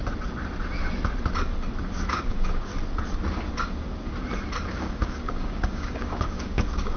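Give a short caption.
Plastic stylus nib scratching and tapping on the glass of a Wacom Cintiq pen display, in quick, irregular strokes, faint over a low steady hum.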